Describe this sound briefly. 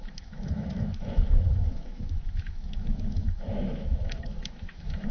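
Underwater ambience picked up by a submerged camera.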